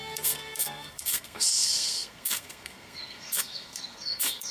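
Ferro rod scraped with a striker to throw sparks onto homemade char cloth that is slow to catch: one longer scrape about one and a half seconds in, then three short, sharp strikes about a second apart. Small birds chirp in the background.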